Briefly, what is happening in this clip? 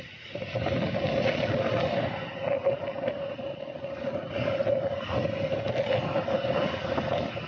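Offshore helicopter's engines and rotors running as it taxis, a steady drone under rough noise that rises and falls, with wind buffeting the microphone.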